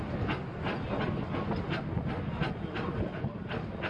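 A narrow-gauge train's open passenger car rolling over the rails of a steel trestle bridge: a steady low rumble with sharp wheel clicks about two to three times a second.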